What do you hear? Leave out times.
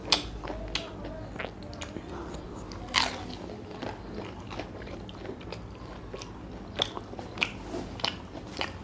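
Close-miked eating sounds: a man chewing mutton curry and biting meat off a mutton bone, with many irregular sharp mouth clicks.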